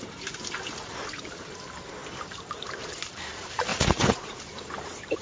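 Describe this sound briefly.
Floodwater sloshing and trickling around a person wading through it, with small splashes and leaf rustles.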